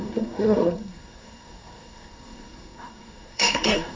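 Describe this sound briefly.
Kitchen utensils clicking and clinking against a baking tray as a poppy-seed filling is spread.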